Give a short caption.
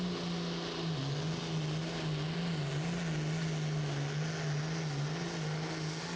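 International Harvester pulling tractor's turbocharged diesel engine at full throttle hauling a weight-transfer sled.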